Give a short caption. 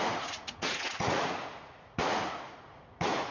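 Rifle shots from several shooters on a firing line, each a sharp crack with a ringing tail.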